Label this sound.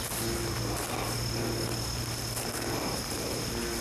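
footsteps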